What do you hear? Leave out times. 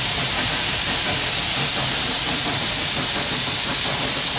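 Western Maryland Scenic Railroad No. 1309, a 2-6-6-2 articulated steam locomotive, approaching with a steady hiss that grows louder.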